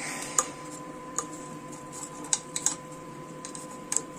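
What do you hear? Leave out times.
Hard plastic figure parts clicking and rubbing as a ball-jointed construction figure is handled and its limbs are moved: irregular light clicks and scratchy rustles over a faint steady hum.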